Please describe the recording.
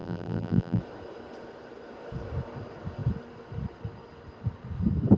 Sound effects > Vehicles
tram passing moving away
Tram passing by and continuing further onward at a distance with occasional wind distorting the recording. Recorded approximately 50 meters away from the tram tracks, using the default device microphone of a Samsung Galaxy S20+. TRAM: ForCity Smart Artic X34
urban, tram, transport